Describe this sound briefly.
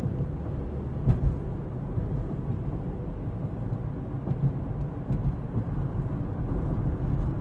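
Car driving on the road: a steady low rumble of tyre and engine noise, with a few faint knocks from the ride.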